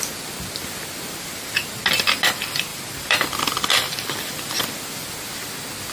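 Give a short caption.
Batteries being fitted into Furby battery compartments: faint, irregular small plastic clicks and scrapes in several short clusters.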